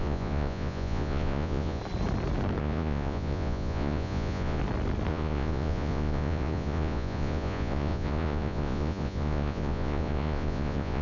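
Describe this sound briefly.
Quadcopter drone's motors and propellers heard from its own onboard camera.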